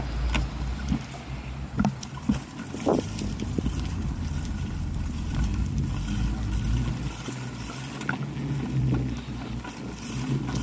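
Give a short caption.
Low, steady rumble of movement outdoors, from wind on the microphone and wheels rolling over pavement. A few sharp clicks break through.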